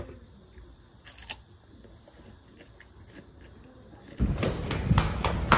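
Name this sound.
footsteps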